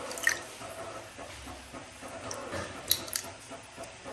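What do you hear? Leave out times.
A metal spoon stirring and mashing thick curd in a metal pot makes soft, wet squishing sounds. A few sharp clinks of the spoon against the pot come through.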